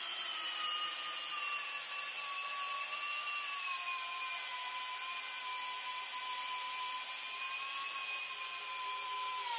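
Parkside Performance X12V brushless cordless drill-driver driving a 10 x 240 mm screw into wood in one continuous run: a steady motor whine that sags slightly in pitch as the screw goes deeper, then winds down when the trigger is released at the end. It sinks the long screw without stalling.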